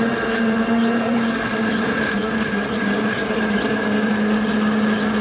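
Electric blender running at full speed, blending cải rổ greens with coconut water: a loud, steady motor hum at a constant pitch with a whirring, hissy wash over it.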